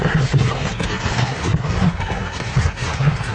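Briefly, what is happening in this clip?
Camera handling noise: irregular knocks, bumps and rustling as the camera is moved about and brushes against hair.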